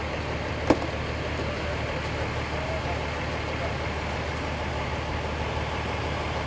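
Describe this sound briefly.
Vehicle engine idling: a steady low drone.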